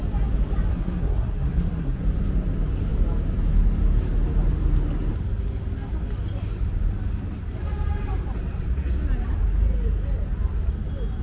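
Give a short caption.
Busy city street: a steady low traffic rumble with people talking around.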